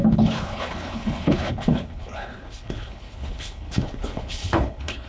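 Screen-printing frames being handled: a metal screen frame scrapes as it slides into a rack, followed by a run of sharp knocks and clatters as frames bump the rack and each other.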